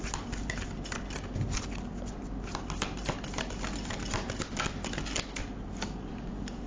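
A deck of reading cards shuffled by hand: a dense, irregular run of quick card clicks and flicks.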